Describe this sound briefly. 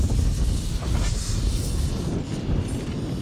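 Replica of Förstlingen, Sweden's first steam locomotive, running slowly on the track.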